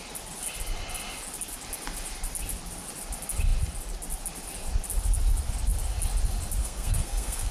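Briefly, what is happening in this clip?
Insects chirring steadily at a high pitch.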